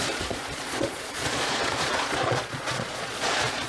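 Rustling and crinkling of a cardboard shipping box and its packing being opened by hand, with a few sharp clicks.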